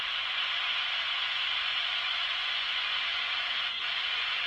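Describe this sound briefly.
Steady hiss from the small speakers of the sound-equipped Märklin model Swiss electric locomotives.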